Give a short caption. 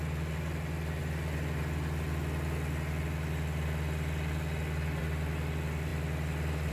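Tractor's diesel engine running steadily under load while working a flail mower, heard from inside the cab.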